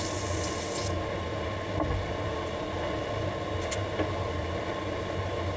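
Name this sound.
wood lathe sanding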